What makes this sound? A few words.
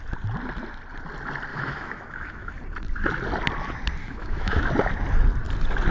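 water splashing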